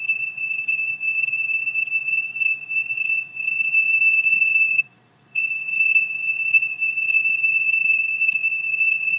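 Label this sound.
RF detector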